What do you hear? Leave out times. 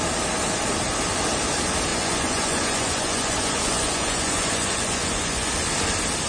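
Heavy ocean surf breaking and washing over a rocky shore: a steady, even rush of noise.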